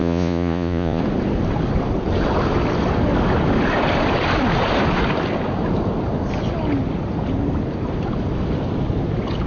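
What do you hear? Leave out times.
Wind buffeting the microphone over the steady wash of surf breaking along a rock ledge. Later, water swishes and splashes as people wade through the shallows.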